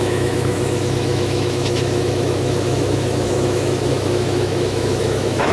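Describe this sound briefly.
Aquarium pump humming steadily, a low even hum with fainter higher tones over it.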